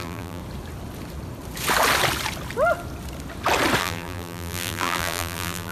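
Water splashing around legs in waders as someone wades in shallow lake water, in three short bursts.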